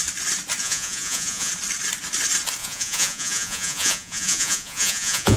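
Rapid plastic clicking and rattling of a 3x3 speedcube being turned at speed through a solve of about five and a half seconds. Near the end a single sharp slap as the hands come down on the timer pads to stop the timer.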